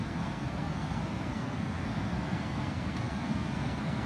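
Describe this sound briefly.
Ocean waves breaking in heavy surf on a sandy beach, a steady wash of noise, with wind rumbling on the microphone.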